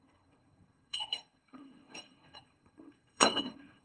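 White ceramic mug clinking against a hard surface: two light clinks a little after a second in, a few softer knocks, then a louder clink and knock near the end as it is set down.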